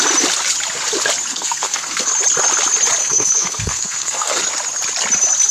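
Footsteps and brushing through leafy undergrowth, with many irregular soft knocks and rustles, over the steady sound of a flowing creek.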